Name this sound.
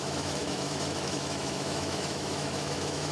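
engine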